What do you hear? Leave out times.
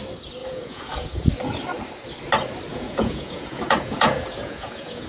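Hand tools working on a baler's knotter.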